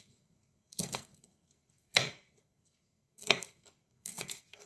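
Kitchen knife slicing through fresh chillies and knocking on a wooden chopping board: about six single cuts, roughly one a second, with quiet between.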